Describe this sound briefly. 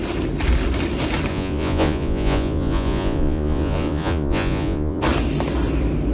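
Clothes and packing bags rustling and crinkling as they are handled and packed into a suitcase, in many short irregular bursts over a steady low hum.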